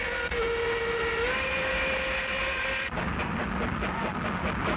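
Steam locomotive whistle blowing one long steady note, cutting off sharply about three seconds in, over the rushing rumble of the train passing at speed.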